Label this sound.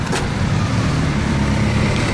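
motor vehicle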